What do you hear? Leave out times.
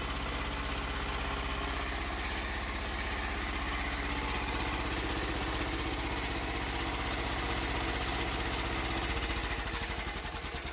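Small high-compression diesel engine converted to run on wood gas, running at a steady speed.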